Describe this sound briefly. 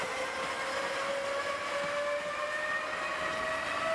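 TU10 narrow-gauge diesel locomotive pulling away, its running note rising steadily in pitch.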